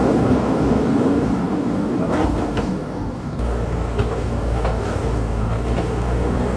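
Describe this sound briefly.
Diesel engine of a JCB backhoe loader working under load as it digs and pushes earth, its pitch rising and falling with the throttle.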